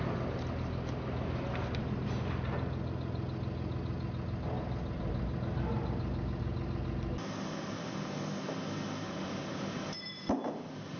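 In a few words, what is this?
machine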